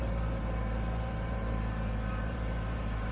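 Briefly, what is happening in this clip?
Kubota BX25D sub-compact tractor's three-cylinder diesel engine running steadily at an even speed while the tractor pushes snow with a loader-mounted plow blade.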